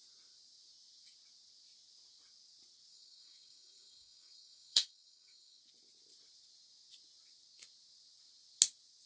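Spyderco Byrd Harrier 2 back-lock folding knife being worked: two sharp clicks about four seconds apart, the second the loudest, as the blade is closed and opened and the back lock snaps, with a few fainter ticks of handling.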